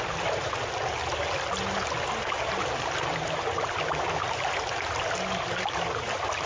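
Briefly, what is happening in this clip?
Running water of a stream, trickling and splashing steadily, with many small splashes scattered throughout.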